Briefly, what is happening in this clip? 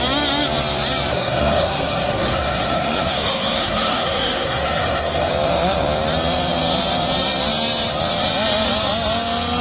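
Small two-stroke engine of a fuel-powered radio-controlled boat running at speed, a whine that rises and falls in pitch with the throttle.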